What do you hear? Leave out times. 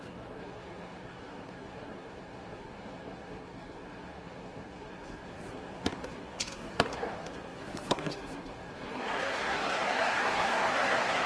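Tennis stadium crowd murmur.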